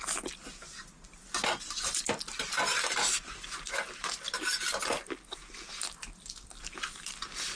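People eating: dishes and cutlery clinking and scraping, in irregular scattered clicks.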